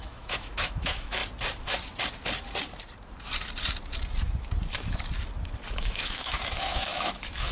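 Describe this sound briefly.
Hand trowel scraping wet concrete along the edge of a freshly tamped slab, in repeated strokes that come in quick runs in places.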